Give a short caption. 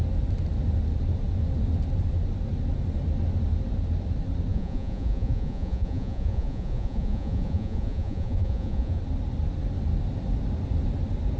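Steady low rumble of road vehicles, with a faint hum over it.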